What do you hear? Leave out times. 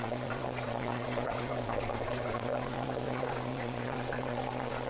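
Electrolux 13 kg washing machine running: a steady low hum under a dense, irregular patter of small clicks and splashes.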